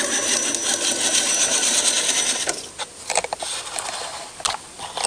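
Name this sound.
RC car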